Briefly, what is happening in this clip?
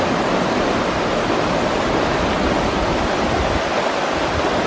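Steady rushing outdoor background noise with no pitch, with a few faint clicks.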